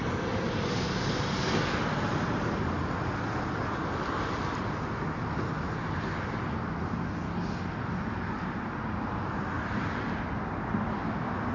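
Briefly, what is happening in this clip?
Continuous highway traffic noise: a steady stream of vehicles passing, tyre hiss with engine hum swelling and fading.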